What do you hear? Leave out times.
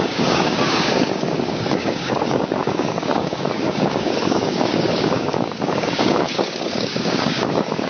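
Steady rush of wind on the microphone of a bicycle-mounted camera while riding, mixed with the noise of road traffic.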